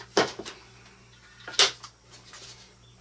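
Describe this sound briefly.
Aerosol spray adhesive hissing out of the can in several bursts.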